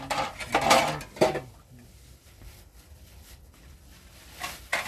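Clinks and clatters of hard objects being handled, in two bursts: a cluster of sharp knocks in the first second and a half, and another near the end.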